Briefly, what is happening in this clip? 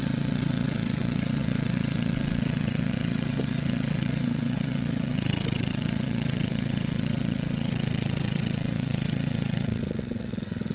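Small engine of a walk-behind trailer-towing power unit running steadily as it moves a loaded plant trailer.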